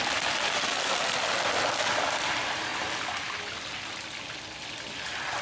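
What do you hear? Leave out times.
Food deep-frying in a frying pan of hot oil over a gas flame: a dense, steady sizzle full of fine crackles.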